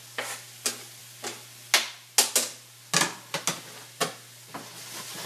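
Chef's knife chopping mushrooms on a cutting board: a dozen or so irregular sharp knocks, over a faint sizzle of vegetables frying in olive oil in a hot skillet, which grows louder near the end.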